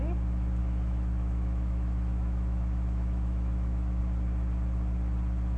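A loud, steady low hum with several evenly spaced overtones that never changes in pitch or level.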